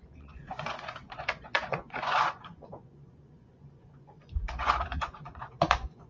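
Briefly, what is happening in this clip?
Computer keyboard keys clicking in a few short flurries of keystrokes.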